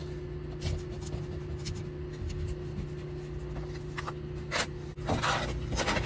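Needle file rubbing in light, quiet strokes on the edge of a thin styrene plastic part, with one sharp tick about five seconds in. A steady low hum runs underneath.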